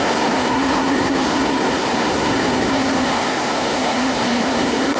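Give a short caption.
Loaded light diesel trucks running past on a mountain road.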